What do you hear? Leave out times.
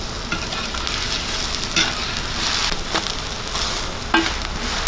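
Chive pancakes sizzling in oil on a large round griddle, with a metal spatula clicking and scraping against the pan now and then.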